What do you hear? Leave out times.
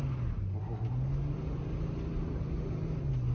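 BMW X3 3.0 diesel straight-six pulling away on the road, heard from inside the cabin through an exhaust split into two tailpipes with its silencer can cut out.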